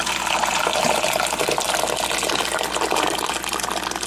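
Water pouring into a stainless steel pot as it fills: a steady splashing.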